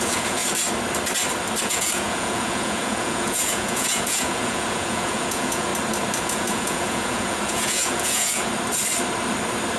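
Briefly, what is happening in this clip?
A spoon scraping and rubbing against a wire-mesh sieve, pressing curdled milk through it into a pot.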